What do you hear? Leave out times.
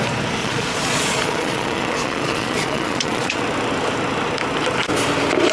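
Steady hum inside a semi-truck's sleeper cab.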